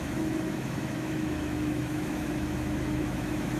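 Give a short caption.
Hurricane X3 stand-on leaf blower running steadily, its engine drone mixed with the rushing air from the blower fan as it blasts leaves.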